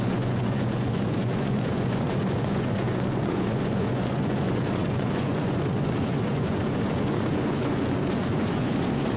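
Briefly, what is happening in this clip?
Steady drone of B-25 Mitchell bombers' twin radial piston engines in flight: a low hum under a broad rushing noise.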